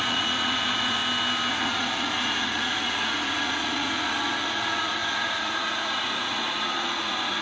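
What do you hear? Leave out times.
3 hp three-phase induction motor running on a variable frequency drive, its hum and whine sliding slowly down in pitch as the drive's output frequency is turned down, with steady high tones underneath.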